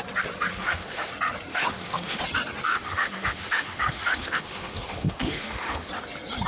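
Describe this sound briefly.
A dog giving many short, high-pitched whines and yips in quick irregular succession.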